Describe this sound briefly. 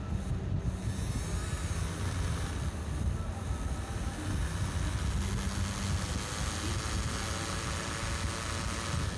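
Small electric motor in a handmade miniature motorcycle, running steadily as it spins the model's rear wheel, with a mechanical rumble and a faint high whine.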